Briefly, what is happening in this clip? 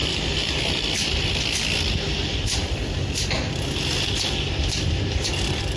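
Rebar mesh being tied by hand with wire and small hand tools: irregular sharp metallic clicks and snips, with short rasping bursts as wire is twisted, over a low steady rumble.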